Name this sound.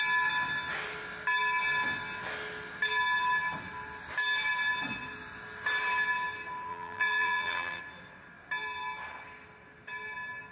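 locomotive bell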